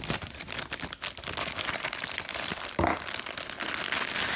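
Clear plastic parts bags crinkling and crackling as they are handled. It is a bag of kit parts with smaller bags packed inside it, and it gives a steady stream of small crackles with a louder crinkle about three seconds in.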